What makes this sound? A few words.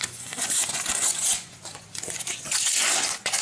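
sticker packet wrapper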